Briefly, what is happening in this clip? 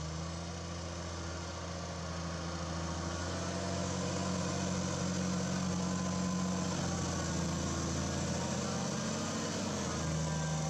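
Zetor Crystal 160 tractor's diesel engine running steadily under load as it pulls a Helti subsoiler through the soil.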